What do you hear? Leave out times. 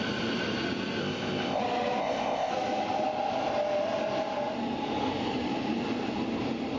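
A Berlin S-Bahn class 483 electric train pulls out and accelerates past, its electric traction whine holding a stack of steady high tones over rolling noise.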